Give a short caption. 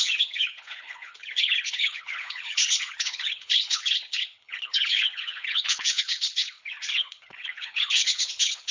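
A flock of budgerigars chattering and warbling without pause, thick with short chirps, clicks and sharp squawks.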